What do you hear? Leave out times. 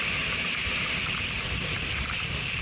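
Suzuki scooter's engine and the road and wind noise of riding, muffled through an action camera's waterproof housing: a steady, even noise with no breaks.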